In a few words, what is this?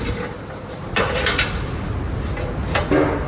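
lug nuts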